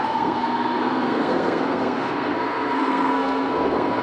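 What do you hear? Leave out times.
Sur-Ron X electric dirt bike pulling away from a stop.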